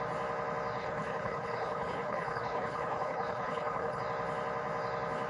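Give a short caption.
GE MRI scanner's gradient coils buzzing through an axial T1 fast spin echo (FSE-XL) sequence: a steady, unbroken drone of many stacked pitches with a faint regular pulsing on top.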